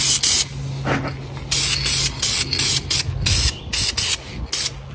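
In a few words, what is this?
spray can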